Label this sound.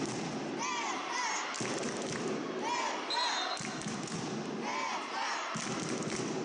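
crowd chant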